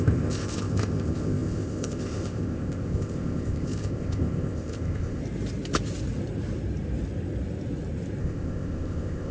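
Small wood fire being tended under a clay cooking pot: faint clicks and snaps of twigs, one sharper snap about six seconds in, over a steady low rumble.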